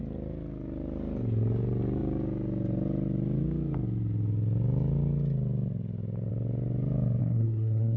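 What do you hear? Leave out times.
Polaris RZR side-by-side's engine revving up and down in repeated throttle blips as it crawls up rock ledges.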